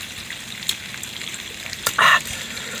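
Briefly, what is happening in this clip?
Small wet chewing and lip-smacking clicks from a man eating spicy young kedondong fruit salad.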